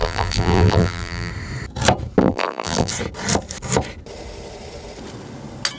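Kitchen knife chopping carrot on a wooden chopping board: a quick run of sharp knocks around the middle, with a few lighter knocks and clatter before it.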